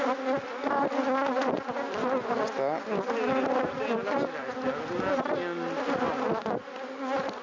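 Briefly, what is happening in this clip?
A mass of honeybees buzzing loudly and continuously around an opened hive, many wingbeat tones wavering together, with a few sharp knocks.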